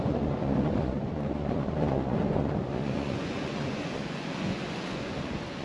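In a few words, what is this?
wind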